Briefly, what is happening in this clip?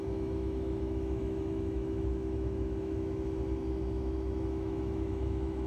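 Steady cabin drone of a Boeing 757-300 in its climb after takeoff: jet engines and airflow heard from inside the passenger cabin, with a strong steady hum over a low rumble.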